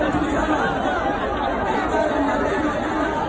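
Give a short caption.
A large crowd of many voices talking and calling out at once, a dense, steady babble with no single speaker standing out.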